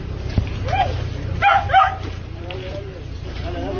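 Mixed-breed dog crying in short, high, rising-and-falling whines and yelps, once about a second in and again louder around two seconds in, in distress.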